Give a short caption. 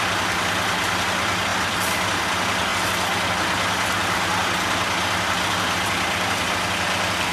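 Fire engine running steadily to drive its pump, drawing off floodwater, with a steady low engine hum under a rushing noise of water pouring from a discharge hose into a drain.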